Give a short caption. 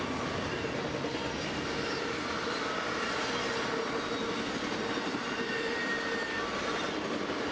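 Diesel locomotive air horn on a BNSF intermodal freight train.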